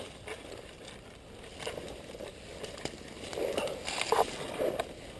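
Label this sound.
rustling vegetation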